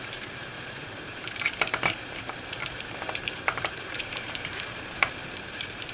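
Scattered small clicks and light taps as the plastic housing of an AEMC SL261 clamp-on current probe is handled and a retaining pin is drifted out to open it, with a little cluster of clicks about one and a half seconds in.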